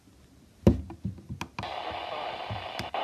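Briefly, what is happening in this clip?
A Midland WR120 weather radio: a few sharp clicks from its buttons.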